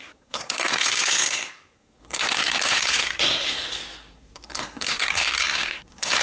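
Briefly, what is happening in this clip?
3D-printed plastic dinosaur pieces toppling off a rocking balance base and clattering onto a glass tabletop, over and over.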